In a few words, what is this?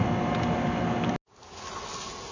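machinery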